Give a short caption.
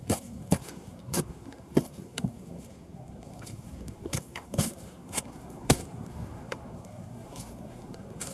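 Footsteps on dry, sandy desert ground among scrub brush.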